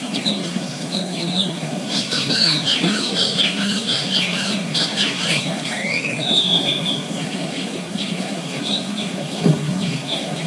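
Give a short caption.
Birds calling and chirping all through, many short high notes repeated over and over.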